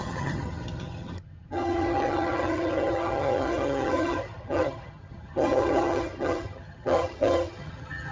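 A freight train rolls past, then a CSX diesel locomotive's multi-chime air horn sounds one long blast followed by several shorter blasts as it approaches.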